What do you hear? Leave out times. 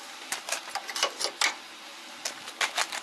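Stick arc welding on a steel frame.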